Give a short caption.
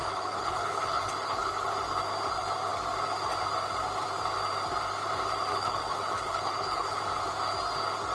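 Electric coffee grinder running steadily on a timed grind, its burrs milling espresso beans.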